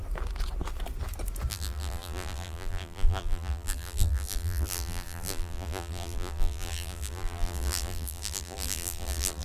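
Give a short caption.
Close-miked biting and chewing of flaky baked pastry, with many small crackling crunches from its crisp layers.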